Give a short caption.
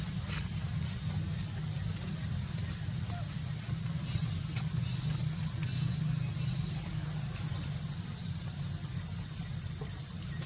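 Steady high-pitched insect chorus (crickets or cicadas) ringing on one tone, over a steady low rumble.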